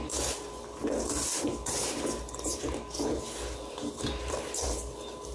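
Hands kneading a soft tapioca-starch dough in a bowl: quiet, irregular squishing and crunching as the dough is pressed and pulled from the fingers.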